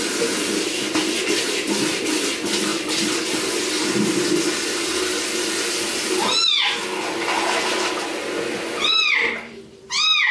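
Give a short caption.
Water from a bathroom sink tap running steadily.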